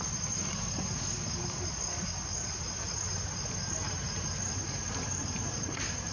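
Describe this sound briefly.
Insect chorus, a steady high-pitched drone over a low rumble.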